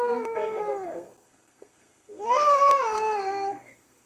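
A baby crying: two long wails, the first trailing off about a second in and the second starting a little after two seconds.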